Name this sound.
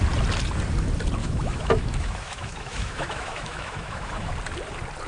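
wind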